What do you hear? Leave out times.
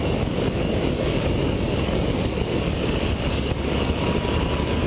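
Honda ST1300 motorcycle at steady road speed: a constant rush of wind on the fairing-mounted camera's microphone over the engine's drone and tyre noise.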